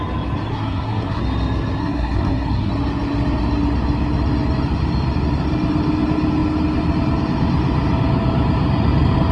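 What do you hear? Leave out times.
Pacific National 82 class diesel-electric locomotive (EMD 710 two-stroke diesel) hauling a freight train, its engine running with a steady whine above the rumble.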